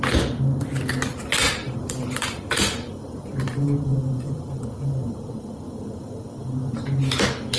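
A tarot deck being shuffled by hand: several sharp card snaps in the first three seconds, then quieter handling as a card is drawn and laid on the table near the end.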